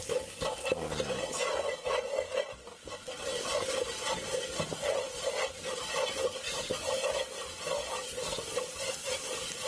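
Wooden spoon stirring and scraping chopped onion, garlic and curry powder around a non-stick pot as they fry in a little oil. The curry powder is being "burned" (toasted in the hot oil) to bring out its flavour.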